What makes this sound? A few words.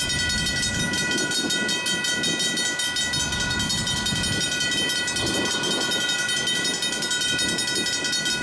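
crossing bell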